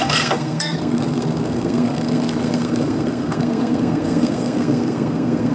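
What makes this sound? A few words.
spatula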